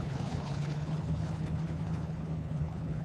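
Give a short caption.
A vehicle engine running steadily with a low hum.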